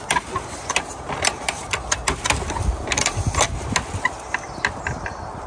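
Metal clinking and rattling: a quick, irregular run of sharp clicks as a wooden field gate's metal latch and fastenings are handled, stopping about four and a half seconds in.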